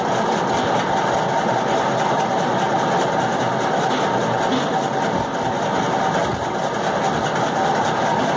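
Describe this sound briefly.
A steady mechanical hum like a running motor.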